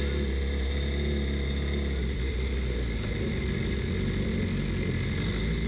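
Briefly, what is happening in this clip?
BMW S1000RR's inline-four engine idling steadily, heard close up from the bike itself.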